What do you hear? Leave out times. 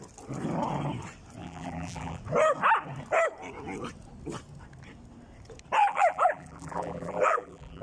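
Dogs barking in short bursts as they tussle.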